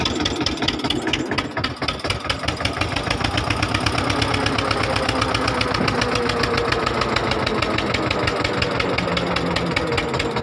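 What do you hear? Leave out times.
Eicher 242 tractor's two-cylinder diesel engine running steadily with a rapid, even firing beat as the tractor works through deep sand towing a loaded trolley.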